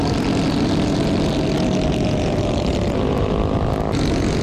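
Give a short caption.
Minibike engines running hard while riding along a highway, the engine pitch rising and falling with the throttle, over a steady rush of wind noise.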